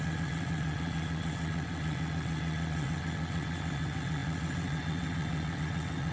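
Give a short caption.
6.7 Cummins turbo-diesel idling after a cold start with the exhaust brake engaged, heard at the tailpipe through a race-pipe midpipe with stock downpipe and tailpipe. A steady, deep exhaust drone carries a thin high whine that slowly climbs in pitch.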